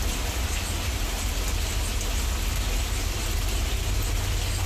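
Steady rain falling, with scattered drops ticking close by and a constant low rumble underneath.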